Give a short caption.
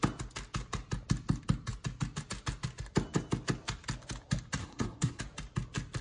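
Peanuts in a plastic bag being crushed on a wooden cutting board by pounding them with the handle end of a knife.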